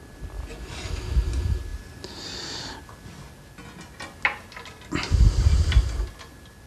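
Handling noises from an oven-gloved hand and an opened ration tin over a stainless steel compartment tray: rustling and low bumps of the quilted glove, with a few light clicks and clinks of the tin against the tray a little past halfway.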